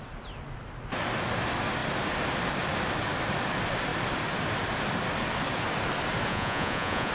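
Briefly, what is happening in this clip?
Mountain outdoor ambience: the steady rush of a shallow rocky river, loud in some stretches and fainter in others. Birds chirp in the quieter stretches, and the level jumps abruptly several times.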